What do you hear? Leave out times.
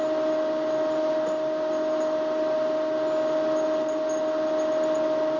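A steady electrical hum with one clear pitch from the powered-up CB amplifier test bench, unchanging throughout, with a few faint ticks.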